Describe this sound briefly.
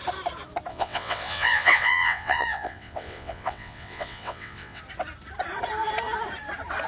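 Gamefowl roosters crowing several times, with clucking and scattered short clicks in between.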